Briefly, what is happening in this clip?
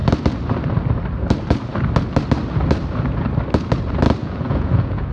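Fireworks going off: a rapid, unbroken run of bangs and pops in quick succession.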